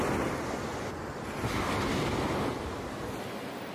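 Small waves washing up on a sandy beach, swelling twice.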